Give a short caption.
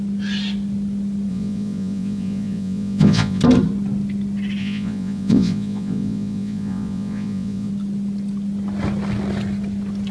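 A pigeon striking a window pane: a few separate knocks.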